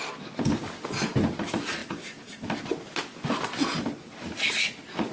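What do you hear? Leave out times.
A boy's breathing and the movement noise of a kung fu form: irregular short swishes of sleeves and scuffs and thuds of feet on the floor.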